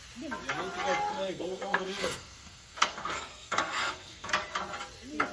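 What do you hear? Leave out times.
Stir-fried vegetables sizzling on a hot cooking surface while a utensil stirs and scrapes them.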